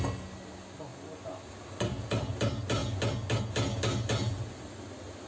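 Hammer blows on the rudder-fitting bolt and bracket of a wooden boat: a single blow at the start, then a quick run of about nine evenly spaced blows, roughly three a second, stopping about four seconds in.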